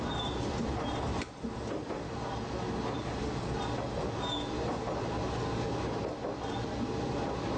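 Diesel railcar running along a single-track line, heard from the cab: a steady engine and running drone, with wheel knocks over the rail joints and a few brief high squeaks.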